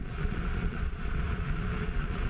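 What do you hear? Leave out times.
Wind rushing over the microphone of a Kawasaki Versys 650 motorcycle riding at road speed, with the bike's parallel-twin engine running underneath.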